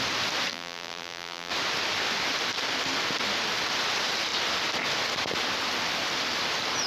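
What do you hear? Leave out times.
Scattered metal clicks and knocks from a bicycle being handled and adjusted.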